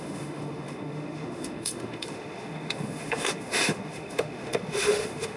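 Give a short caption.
Light knocks and clicks of a walnut lamp base, a small plastic LED bulb and its cord being handled and set in place.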